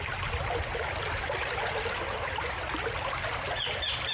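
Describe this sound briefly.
Rushing water of a fast, flooded stream.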